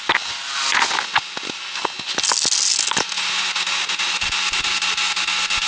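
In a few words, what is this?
spray can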